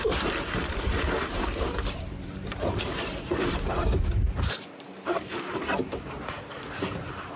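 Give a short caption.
Dry leaves and debris in a metal roof gutter crackling and rustling as hands scoop them out, with scrapes and light knocks on the corrugated metal roofing.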